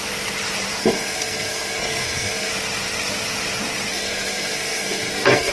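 Hot oil frying sliced onions in a steel pot, a steady hiss, with a light knock about a second in and a sharper knock near the end.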